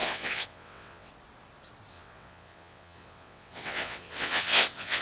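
Aluminium foil crinkling as a foil packet is pulled open by hand: a burst of crinkling at the start, a pause of about three seconds, then more crinkling from near the end.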